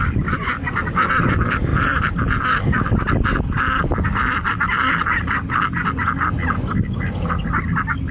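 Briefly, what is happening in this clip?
A flock of white domestic ducks quacking rapidly and loudly, in two long runs.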